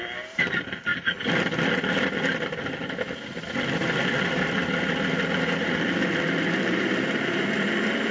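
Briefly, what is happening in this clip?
Sound generator on board an electric RC Ju 87 Stuka model playing a simulated piston aero-engine.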